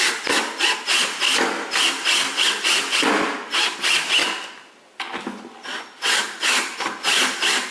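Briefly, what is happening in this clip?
Ryobi cordless drill driving screws through a plastic bucket wall into a wooden brace.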